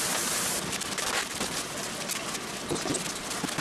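Gloved hands kneading and squeezing raw ground meat for hamburg steak in a stainless steel bowl: irregular wet squelches and small crackles, with one louder squelch a little over a second in.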